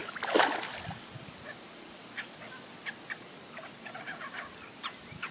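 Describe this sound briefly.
Rural outdoor ambience: scattered bird calls over a steady high-pitched insect drone.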